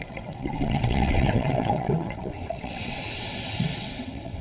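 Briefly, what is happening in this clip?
Scuba diver breathing through a regulator underwater.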